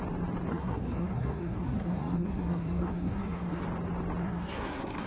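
Motorcycle engine running at a steady pitch while riding, with wind buffeting the microphone. Near the end the engine tone drops away and the wind rush grows louder.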